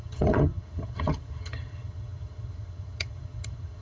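Hand tools handled on a wooden workbench: a heavy knock about half a second in as a pair of crimpers is set down, a lighter knock, then two short sharp clicks near the end as scissors snip the fishing line.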